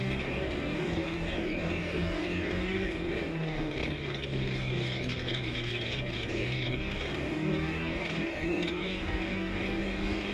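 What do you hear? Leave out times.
An unlimited banger racing car's engine heard from inside the stripped cabin, running hard.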